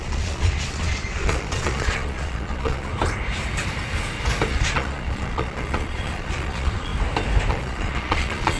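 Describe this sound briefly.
Qube freight train rolling past: a steady heavy rumble with wheels clacking over rail joints.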